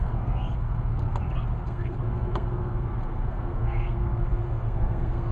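Peacock chicks giving a handful of short, rising peeps, spaced a second or so apart, over a steady low rumble.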